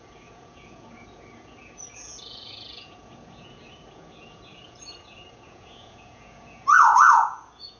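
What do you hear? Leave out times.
An African grey parrot makes a string of separate whistles and calls.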